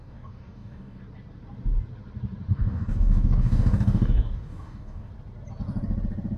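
Motorcycle engines passing close by, heard from inside a slow-moving car: a loud one from about one and a half to four and a half seconds in, and a second, quieter one near the end, over a low, steady cabin hum.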